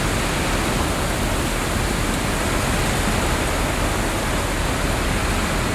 Hunsballevej, Struer, Danmark - Struer Beach heavy wind, distant sea.
Struer_Beach heavy wind, distant sea. Recorded with Rode NT-SF1 Ambisonic Microphone. Øivind Weingaarde.
30 September 2022, ~17:00